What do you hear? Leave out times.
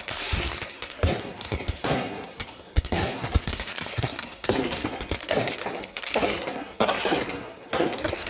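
Fireworks going off in a dense barrage.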